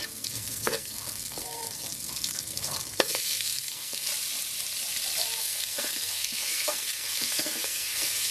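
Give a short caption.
Aromatics (lemongrass, galangal, lime leaves) frying in oil in an aluminium pot, a steady sizzle with frequent clinks and scrapes of a metal ladle stirring against the pot.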